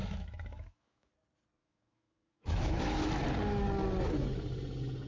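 Two loud animal roars: the first cuts off about a second in, and after a short silence a second, longer roar starts near the middle and fades away at the end.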